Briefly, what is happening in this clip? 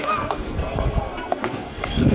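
Voices of rugby players and sideline spectators calling out during play.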